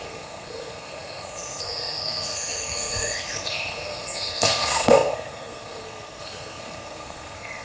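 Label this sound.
arrow impact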